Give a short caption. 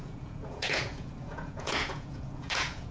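Trading cards and card boxes being handled on a glass countertop.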